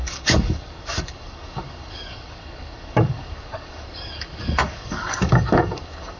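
Irregular knocks and thumps on wooden boards, about six spread unevenly, as a person climbs about a wooden frame built from rough-sawn offcuts. A couple of short, faint squeaks fall between the knocks.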